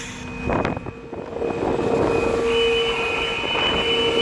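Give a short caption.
Steady hum of a ferry's machinery on the car deck, with a low rumble and a few held tones.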